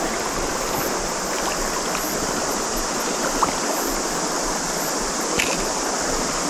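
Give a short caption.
Shallow river running over stones, a steady rush of water with a steady high hiss above it. A few faint ticks sound over it.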